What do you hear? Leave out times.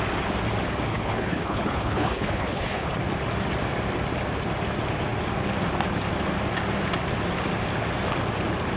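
Sea water washing against concrete breakwater blocks, with wind on the microphone and a faint, steady low hum underneath.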